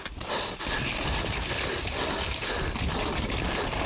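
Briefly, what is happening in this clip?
Mountain bike descending a rough, muddy trail: tyres rolling and sliding through mud and roots, with the frame and drivetrain rattling and knocking over the bumps. Wind rushes over the camera's microphone.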